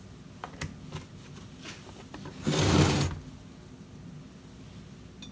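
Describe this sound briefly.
Small metallic clicks and clinks of screws and a hex key being handled and driven into a chainsaw.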